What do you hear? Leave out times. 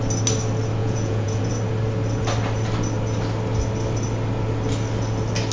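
Kittens playing on a hardwood floor: scattered light taps and clicks from paws and a swishing feather wand toy, over a steady low hum.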